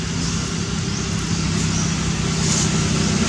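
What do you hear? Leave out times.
A motor engine running steadily with a low hum, slowly growing louder.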